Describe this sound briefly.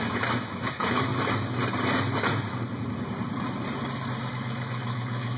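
1950 Ford flathead V8 running through open Sanderson headers with no mufflers, on its first run after ten years laid up, with fresh head gaskets and a rebuilt carburettor. It idles steadily.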